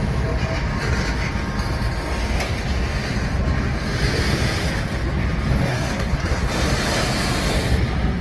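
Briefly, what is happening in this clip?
A freight train's loaded steel gondola cars rolling past close by: a steady rumble and rattle of steel wheels on the rails.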